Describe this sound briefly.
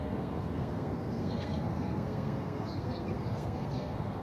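Birds chirping and calling throughout, many short high chirps, over a steady low background rumble.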